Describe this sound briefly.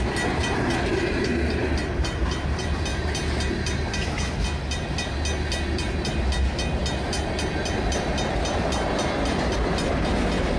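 Freight train cars (covered hoppers and tank cars) rolling past a grade crossing, their wheels rumbling steadily on the rails. Over them a RACO mechanical crossing bell rings on with rapid, even strokes.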